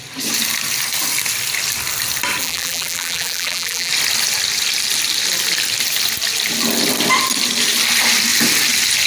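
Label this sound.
frying chicken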